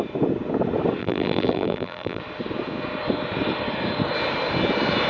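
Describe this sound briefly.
Boeing 777-300ER's GE90 jet engines on final approach: a steady jet roar with high whining fan tones.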